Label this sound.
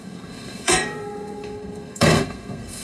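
mixing bowl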